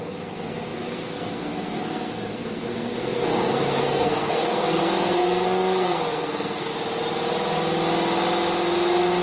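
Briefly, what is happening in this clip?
2018 Camaro SS's 6.2-litre LT1 V8, fitted with long-tube headers, an X-pipe and the stock NPP exhaust, running a full-throttle pull on a chassis dyno.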